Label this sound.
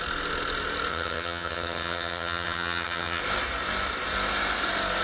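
kart engine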